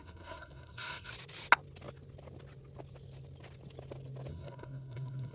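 Gloved hands pressing and rubbing headliner fabric onto a glued foam-backed headliner board: faint scratching and rustling, with a brief louder rustle about half a second in that ends in a sharp tap.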